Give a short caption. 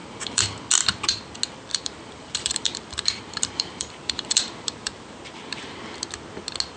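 Irregular small metallic clicks and scrapes of a bobby pin worked inside a steel handcuff's lock, lifting the pawl so the ratchet arm can swing open.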